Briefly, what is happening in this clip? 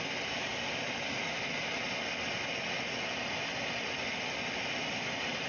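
Steady hiss of a MAP gas torch flame heating copper refrigerant line joints at the indoor coil to solder them.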